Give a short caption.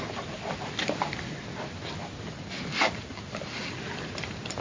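Great Pyrenees dog romping through deep snow: faint panting and scattered crunching strokes.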